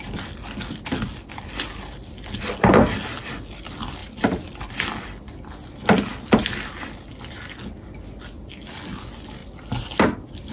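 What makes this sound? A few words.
rolling pin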